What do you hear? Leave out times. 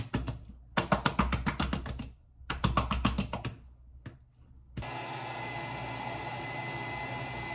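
Hands handling skincare bottles.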